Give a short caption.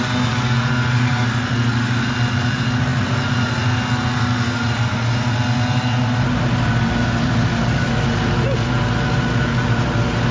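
Several gas backpack leaf blowers running together at high throttle, with a steady engine drone and a few brief pitch changes early on as one is throttled.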